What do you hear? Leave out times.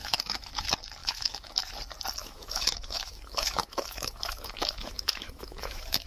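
A German Shepherd dog chewing and crunching raw meat close to a clip-on microphone: a steady run of irregular crunches and mouth clicks.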